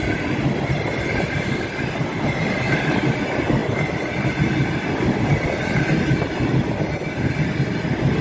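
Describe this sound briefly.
Electric passenger train passing close by on a curve.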